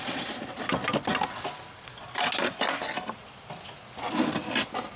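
Handling noise as the wooden radio cabinet and chassis are worked apart: sharp knocks and clicks of wood and metal, in a cluster about a second in and a louder one about halfway through, then a softer rustle near the end.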